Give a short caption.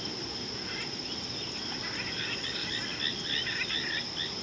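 Natural outdoor ambience: insects keep up a steady, high-pitched drone, while birds call in runs of quick repeated chirps that come and go, over a low, even background rumble.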